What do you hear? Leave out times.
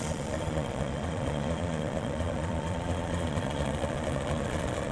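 Class 50 diesel locomotive 50008, its English Electric 16-cylinder engine under power, pulling a train away and past at close range.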